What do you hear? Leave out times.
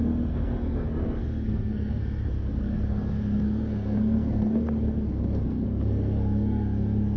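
ATV engine running steadily under the rider while cruising a dirt trail, its pitch easing slightly up and down with the throttle.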